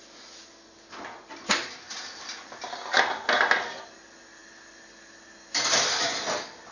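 A metal doughnut baking tin being put into a gas cooker's oven, with oven-door handling sounds: a sharp knock, a run of metal clatters, then a longer scrape near the end.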